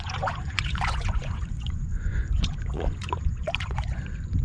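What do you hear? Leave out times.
Shallow water splashing and sloshing around a snook held by its lower jaw, as the fish is worked back and forth in the water to revive it before release. The splashes come irregularly.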